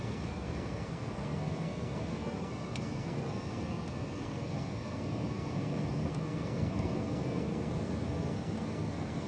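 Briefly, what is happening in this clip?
A car driving along an asphalt road, heard from inside the cabin: a steady low rumble of tyres and engine.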